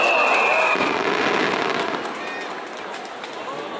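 Barrage of fireworks bursting in rapid succession, a dense crackling with a high whistle sliding slightly down in pitch through the first second. The barrage dies away about two seconds in, leaving quieter crackle and crowd voices.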